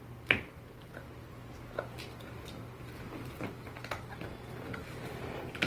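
A Shiba Inu puppy gnawing on a Petstages antler-style chew toy: faint, irregular clicks of teeth on the hard toy, the sharpest just under half a second in.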